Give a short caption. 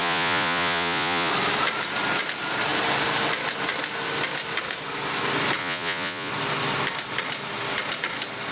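Juki direct-drive industrial single-needle lockstitch sewing machine stitching through fabric: fast needle clatter over a steady motor whine. It runs in spells.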